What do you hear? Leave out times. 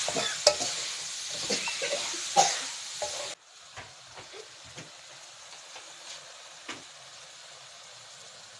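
Shelled mussels sizzling in hot oil while a wooden spatula stirs them, with many sharp clicks and scrapes against the pan.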